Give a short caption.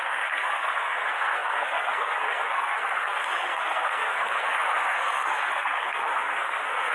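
Mountain stream flowing over a stony bed, a steady, even hiss of water.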